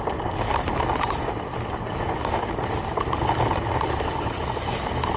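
Toy stroller wheels rolling over asphalt while walking: a steady low rumble with a few light clicks and taps.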